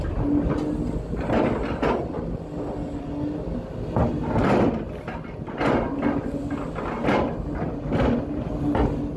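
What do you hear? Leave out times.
JCB tracked excavator's engine running steadily while it digs.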